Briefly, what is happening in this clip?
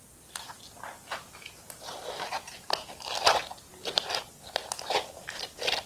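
Hands squeezing, folding and stretching a glittery bead-studded slime.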